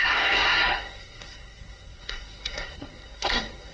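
A desk telephone rings once, a single steady buzzing ring lasting under a second. Faint clicks and a short rattle follow as the handset is picked up.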